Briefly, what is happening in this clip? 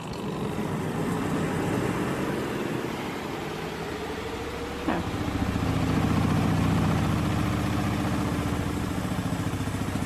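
Portable twin-tub washing machine running its spin cycle with the water drained out.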